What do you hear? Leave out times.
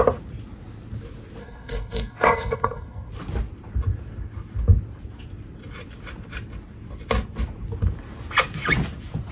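Kitchen knife cutting a raw carrot lengthwise on a wooden cutting board: irregular cuts and sharp knocks of the blade against the board.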